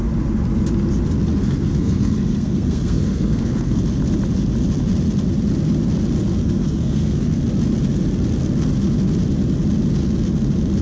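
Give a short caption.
Cabin noise of a Boeing 737 jet airliner moving on the ground: a steady, loud low rumble of the engines and the rolling aircraft, heard from inside the cabin, with no build-up in power.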